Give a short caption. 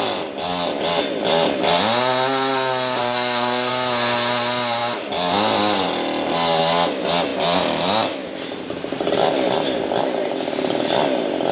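Two-stroke chainsaw ripping lengthwise through a large log, running loud throughout, its engine pitch rising and falling again and again as the bar is worked through the cut.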